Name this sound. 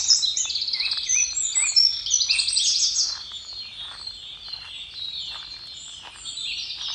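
songbirds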